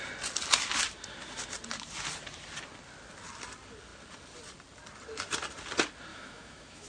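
Paper pages of a printed Bible being turned by hand: faint, irregular rustling with scattered soft flicks, a cluster about half a second in and another past the middle, as the pages are leafed through to find a passage.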